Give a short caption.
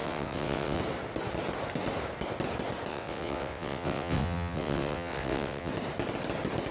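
Strings of firecrackers hung beneath a hot-air balloon going off in rapid, continuous crackling.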